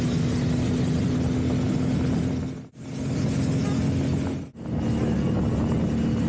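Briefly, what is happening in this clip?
Motorcycle engine running steadily at cruising speed, with wind and road noise.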